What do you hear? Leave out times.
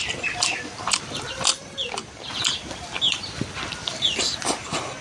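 Domestic hen clucking softly at intervals, with many small sharp clicks and smacks from someone eating rice and curry by hand off a steel plate.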